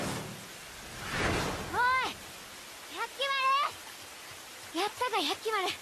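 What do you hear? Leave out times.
Steady rain falling throughout.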